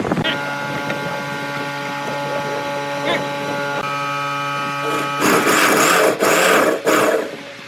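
Corded electric drill running with a steady motor whine, then boring into a wooden block: three loud rough bursts about five to seven seconds in as the bit bites into the wood, after which the drill stops.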